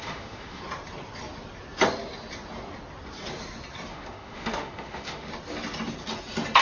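Light metallic clicks and scrapes of a small hand screwdriver working the headlight retaining screws on a Datsun 620, with one sharper click about two seconds in and a few smaller ticks near the end.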